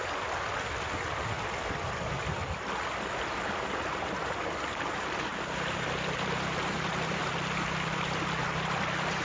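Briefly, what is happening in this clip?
Water flowing steadily along a narrow stone-lined irrigation channel, a continuous rushing sound.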